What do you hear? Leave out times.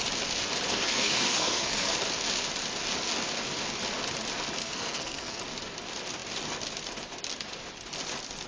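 Very heavy rain with some small hail beating on a car's roof and windshield, heard from inside the car as a dense, steady downpour.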